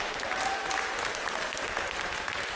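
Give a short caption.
Audience applause in a large hall.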